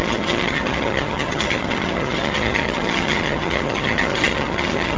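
Steady mechanical background noise with faint irregular ticking.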